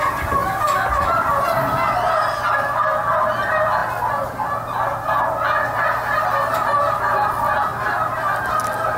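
A flock of turkey hens calling in a barn: a dense chatter of many overlapping calls, heard over a low steady hum.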